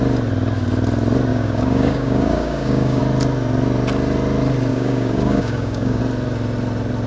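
Yamaha Ténéré 700's parallel-twin engine running at a steady low speed on a dirt track, its pitch wavering slightly with the throttle. It drops a little, as if eased off, about five and a half seconds in.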